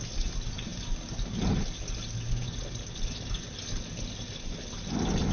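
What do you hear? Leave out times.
Catfish pieces deep-frying in hot oil: a steady crackling sizzle that swells a few times.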